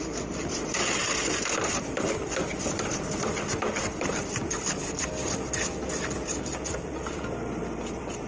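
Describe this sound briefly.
Steel rods jabbed into freshly poured concrete, clinking against the steel reinforcement bars.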